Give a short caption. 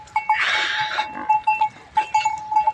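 Bells on a herd of zebu cattle ringing steadily in small pulses as the animals walk, with repeated rustling and crunching of steps on dry ground and brush.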